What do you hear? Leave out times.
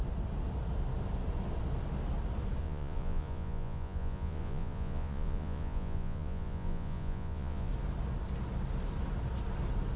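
Steady low drone inside a Volvo lorry's cab at motorway speed: diesel engine and tyres running on a wet road.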